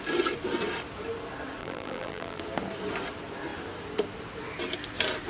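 Scales being scraped off a large fish drawn against an upright blade fixed in a wooden board: irregular rasping strokes with small sharp clicks, in spells about half a second in and again near the end.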